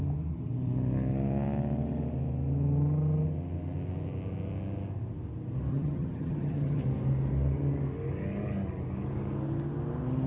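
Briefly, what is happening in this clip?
Cars revving and accelerating away one after another, their engine notes repeatedly climbing and dropping.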